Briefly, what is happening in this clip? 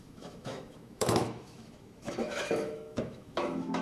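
Irregular metal clicks, clinks and scrapes of a screwdriver and needle-nose pliers working on the steel mixer chassis. The pliers hold a broken-loose nut behind the tab while an oversized screw is backed out. Several sharper metallic knocks stand out along the way.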